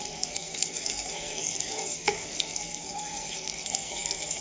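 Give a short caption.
Chopped garlic frying in hot mustard oil with cumin seeds in a kadhai, browning for a tadka.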